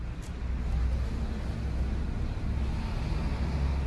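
Steady low rumble of outdoor background noise, strongest in the deep bass.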